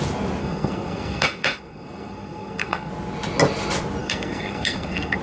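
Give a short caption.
Kitchen things being handled on a tiled counter: a plastic food container set down, a glass jar and a spoon, giving scattered clicks and knocks.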